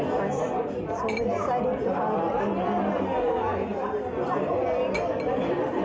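Murmur of voices in a breakfast room, with sharp clinks of china cups and saucers about a second in and again near the end.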